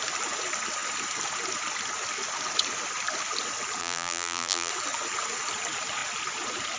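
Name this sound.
ambience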